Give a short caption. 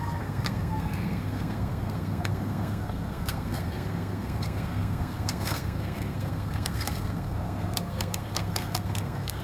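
Guinea pigs chewing fresh grass.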